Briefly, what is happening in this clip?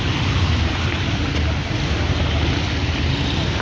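Steady rush of water on a flooded street, with a low rumble of wind on the microphone.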